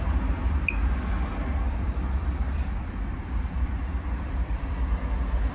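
A handheld Geiger counter gives a single short, high beep about a second in, over a steady low rumble of background noise.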